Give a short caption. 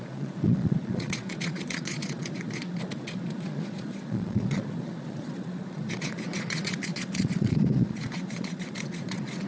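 Nail file rasping back and forth on acrylic nails in short runs of quick strokes, with soft handling thumps and a few clicks between them.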